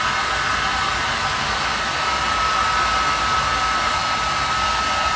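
Steady hotel-suite room noise: an even hiss with a faint high whine held at one pitch and a low rumble, with no sudden events.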